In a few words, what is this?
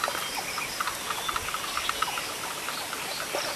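insects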